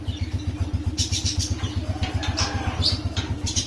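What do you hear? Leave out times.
Motorcycle engine idling steadily, with a few sharp metal clanks from a steel gate's latch being worked open.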